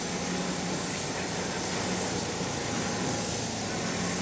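Steam locomotive's steam brake blowing steam through its small trumpet-shaped outlet: a loud, continuous hiss with a steady low drone underneath, the sound likened to a boar in rut that earned these engines the nickname 'berracos'.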